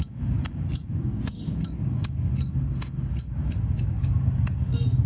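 Zippo lighter's metal lid clicking open and snapping shut over and over, about a dozen sharp clinks at two or three a second that stop a little before the end, over a steady low hum.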